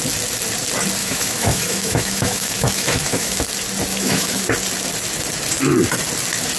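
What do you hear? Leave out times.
Makchang and pork belly sizzling on a round griddle pan.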